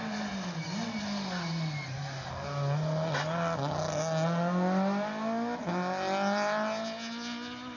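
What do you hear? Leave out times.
Rally car engines at hard throttle: a rally car accelerating out of a hairpin with its revs climbing and dropping back through quick gear changes.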